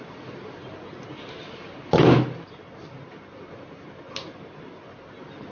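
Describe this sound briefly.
Craft things handled and set down on a hard tabletop.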